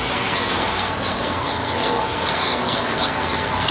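Birds chirping faintly and repeatedly over steady background noise, with a thin steady tone running underneath.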